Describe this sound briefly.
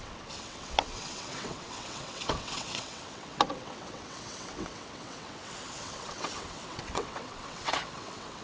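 African elephant pulling and tearing grass with its trunk while feeding: scattered sharp snaps of grass stems and short rustles over a faint steady hiss.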